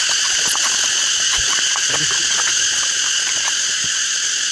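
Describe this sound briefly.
Steady chorus of forest insects, several high chirring bands at once.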